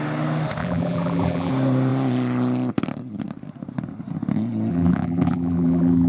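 Mitsubishi Lancer Evolution rally car's turbocharged four-cylinder engine at high revs, its note dipping and climbing through gear changes. About three seconds in the engine note drops suddenly, with a few sharp cracks, then rises again through more gear changes.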